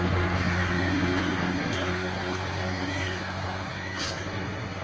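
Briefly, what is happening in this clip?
Diesel engine of a heavy truck-and-trailer loaded with sugarcane running as it drives through a hairpin bend, a steady low drone with road noise that slowly fades as the truck moves away.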